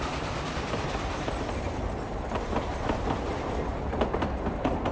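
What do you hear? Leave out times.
Two-foot gauge steam freight train passing close by.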